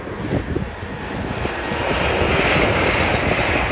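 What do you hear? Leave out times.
Class 800 intercity train running past at speed.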